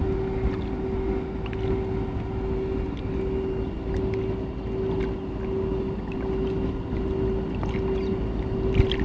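A steady motor drone holding one constant pitch, over a low rumble, with a few faint clicks near the end.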